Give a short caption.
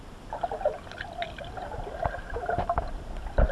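Water heard through an action camera's waterproof underwater housing.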